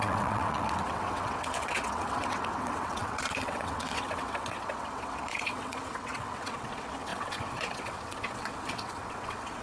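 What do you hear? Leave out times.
A Dalmatian chewing a piece of barbecued meat, with irregular wet crunches and clicks as it bites.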